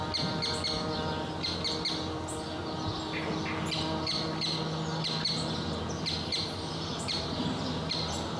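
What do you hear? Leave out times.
Birdsong: repeated runs of quick, sharp, high chirps, several notes to a run, with short pauses between runs.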